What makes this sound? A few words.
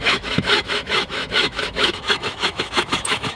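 hand saw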